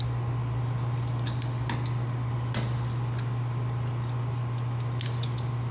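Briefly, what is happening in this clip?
Wire cutter snipping piano wire at the tuning pins of an antique Erard piano's bass section: scattered sharp metallic clicks, two of them louder with a brief ring.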